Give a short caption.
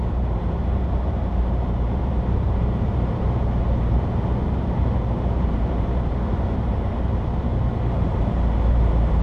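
Cessna 152's four-cylinder Lycoming engine and propeller droning steadily in cruise, heard inside the cabin with airflow rushing over the airframe.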